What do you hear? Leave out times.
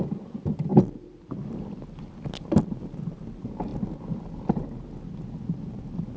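Bicycle rolling over a rutted sandy dirt track: steady tyre and rattle noise with several sharp knocks from bumps.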